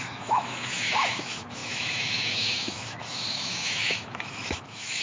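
Hand air pump inflating a flat basketball through a needle: a few long hissing strokes, each about a second, with a sharp click near the end.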